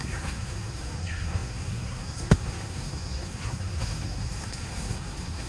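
Outdoor ambience of short, high insect chirps repeating over a steady low rumble, with one sharp click about two and a half seconds in.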